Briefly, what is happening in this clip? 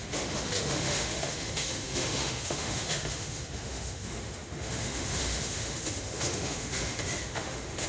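Freight train boxcars rolling past at close range: a steady rumble of wheels on rail with repeated clicks and knocks.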